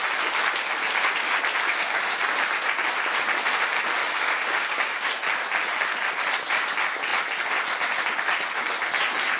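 Seminar audience applauding, a dense steady round of hand clapping for the speaker who has just finished, thinning slightly near the end.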